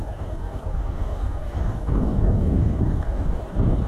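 Royal Enfield Himalayan's single-cylinder engine running as the motorcycle rides along, with wind buffeting the microphone, the rush growing louder about two seconds in.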